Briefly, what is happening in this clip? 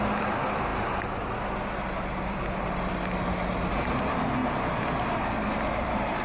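Heavy diesel engines of a wheel loader and an Iveco semi truck running under load as the loader tows the truck up a sandy slope on a cable.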